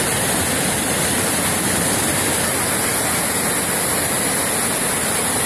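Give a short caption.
Waterfall running high after heavy rain, white water pouring over boulders in a steady, loud rush, with a few short stretches slightly louder.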